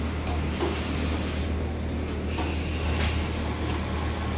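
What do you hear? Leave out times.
Steady low machinery hum and air noise of a garment factory floor, with scattered irregular clicks and knocks.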